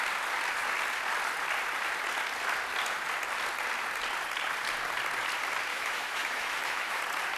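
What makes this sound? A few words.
audience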